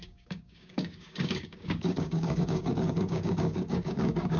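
A knock or two as the access panel is pushed into the hole, then from about a second and a half in a power drill fitted with a reciprocating-saw attachment runs steadily, trimming the edge of the opening in the ceiling board.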